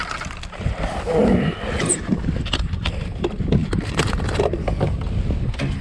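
Hooked bass thrashing and splashing at the surface beside a kayak, then repeated knocks and rattles of rod and gear against the hull as the fish is brought aboard.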